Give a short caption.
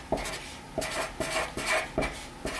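Marker pen writing on paper: a dozen or so short, faint scratching strokes as numbers and fraction bars are drawn.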